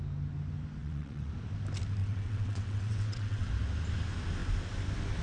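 Car driving on a wet road, heard from outside the car: a steady low engine hum that shifts down in pitch partway through, under a hiss of tyres on wet pavement and wind that grows louder toward the end. A few faint clicks come in the middle.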